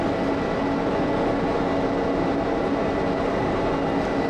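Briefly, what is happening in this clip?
Stationary JR 651 series limited-express electric train with its air conditioning and on-board electrical equipment running, a steady hum with a few held tones including a thin high whine.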